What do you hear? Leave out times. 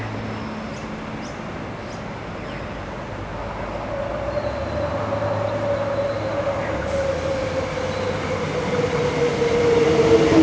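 Electric multiple-unit commuter train arriving, getting louder as it comes in. The whine of its electric traction motors falls steadily in pitch as it slows into the platform.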